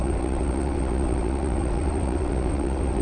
Soundscapes > Urban
Airport Shuttle Bus 900, Idle, Driving on Highway - Toronto, ON
announcement, toronto, bus, night, engine, airport, idle, driving, ambience, city, shuttle, highway, ontario